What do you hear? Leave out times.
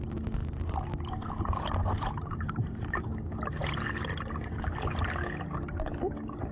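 Underwater water noise around a diver's camera.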